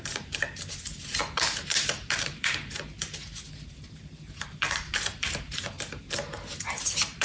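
Tarot cards being handled on a table: light clicks, taps and slides of card on card, in clusters with a pause about halfway through.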